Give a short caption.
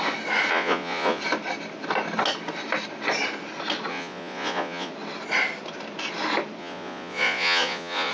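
A red plastic holding fixture and oak blocks being handled and slid into place in a press frame: scattered clicks, rubs and scrapes.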